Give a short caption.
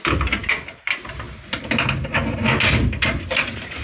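Wooden boards and hay bedding in a wooden chinchilla cage being handled and moved, irregular scraping, rustling and knocking in several bursts.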